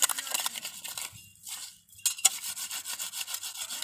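A steel knife blade scraping against concrete in quick repeated gritty strokes. The strokes pause briefly a little past the middle, then a sharp click comes and the scraping resumes.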